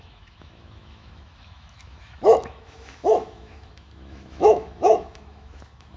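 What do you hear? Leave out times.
A dog barking: five single barks at uneven spacing, the last two close together.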